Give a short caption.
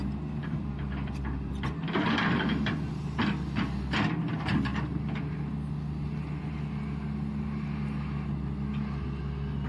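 Caterpillar 320 hydraulic excavator's diesel engine running steadily under working load, its pitch shifting a little as the hydraulics work the arm.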